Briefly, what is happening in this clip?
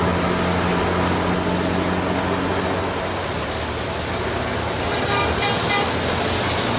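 Diesel coach buses driving past on a wet road: a steady low engine drone over tyre hiss on the wet asphalt.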